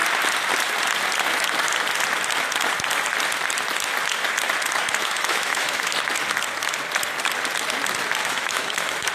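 Theatre audience applauding: dense, sustained clapping that thins and grows quieter near the end.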